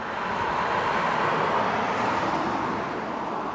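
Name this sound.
vehicle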